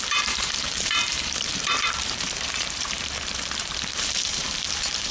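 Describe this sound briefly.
Cubes of fat frying in a hot, wide iron pan.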